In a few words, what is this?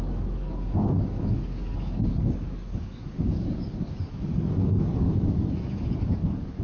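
thunder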